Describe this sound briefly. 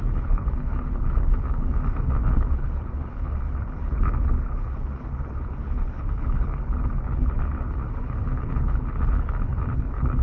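A car driving steadily along a road, its engine and tyres making a continuous low rumble.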